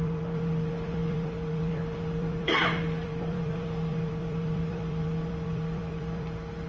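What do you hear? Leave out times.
A struck singing bowl rings a deep, steady tone that slowly fades.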